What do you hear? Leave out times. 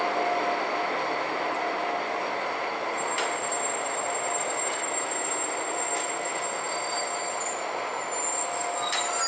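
SNCF BB 67400 diesel-electric locomotive running slowly past under power, hauling Corail coaches, its engine and the rumble of wheels on rail steady throughout.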